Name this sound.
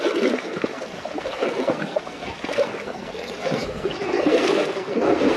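footsteps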